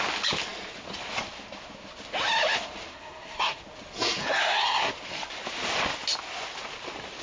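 Sleeping bag zipper being run, two long zips about two and a half and four and a half seconds in, their pitch rising and falling with the pull. Between them, nylon fabric rustles as the bag is shaken out and spread on a camp cot.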